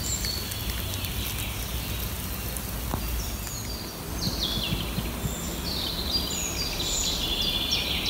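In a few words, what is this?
songbird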